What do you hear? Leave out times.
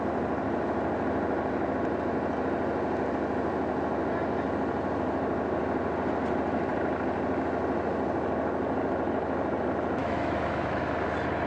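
Steady drone of heavy vehicle engines running at idle, a constant hum of several tones.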